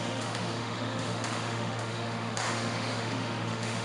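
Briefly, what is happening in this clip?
Badminton rallies: irregular sharp racket strikes on the shuttlecock, over a steady low hum.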